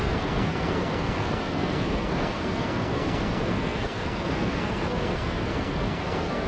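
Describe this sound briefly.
Steady heavy rush of a tall waterfall's plunging water and the churning pool at its base.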